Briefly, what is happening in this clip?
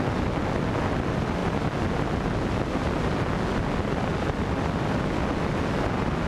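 Light aircraft in flight: a steady rush of wind buffeting the microphone over the drone of the engine and propeller.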